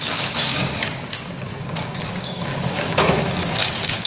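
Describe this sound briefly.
Kinetic sound machine with a large spinning metal disc, worked by a hand wheel: a dense, rapid metallic clicking and clinking with a high ringing tone now and then.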